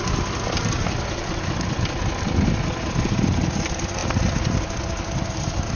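Wheelchair rolling over brick paving: a steady low rumble with light rattling from the wheels and frame.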